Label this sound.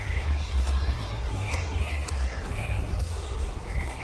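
birdsong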